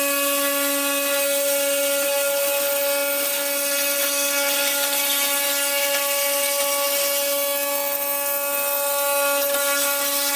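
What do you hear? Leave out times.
CNC router spindle running with a small end mill cutting a bracket out of aluminium plate: a steady whine from the spindle over the hiss of the cut, holding the same level throughout.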